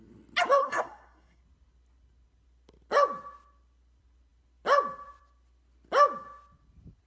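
Pug barking: five short barks, two in quick succession about half a second in, then three more a second or two apart.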